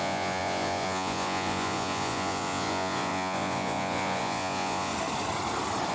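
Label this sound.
propane torch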